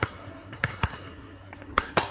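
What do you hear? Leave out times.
Fireworks going off: a long run of sharp bangs at irregular intervals, often several in quick succession, each trailing off in an echo.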